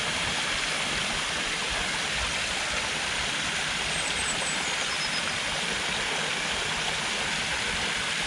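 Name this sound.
stream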